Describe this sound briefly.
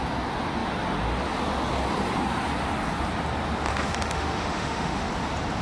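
Road traffic on a multi-lane city road: the steady noise of passing cars' tyres and engines.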